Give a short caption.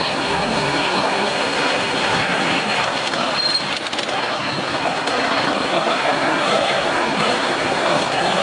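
Ride-on miniature railway train running along its track, heard from a passenger car: a steady rolling noise of small wheels on rail.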